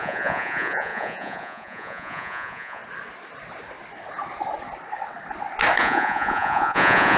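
Niagara River rapids rushing steadily. About five and a half seconds in come two sharp clicks, then a loud burst of rushing noise that lasts about a second and fades out.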